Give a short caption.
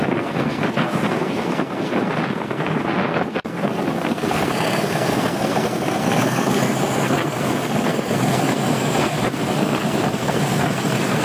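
Class 37 diesel locomotives working under power, their English Electric engines running with a high turbocharger whistle.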